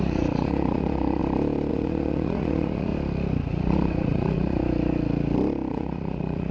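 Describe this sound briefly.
Dirt bike engine running under throttle while being ridden.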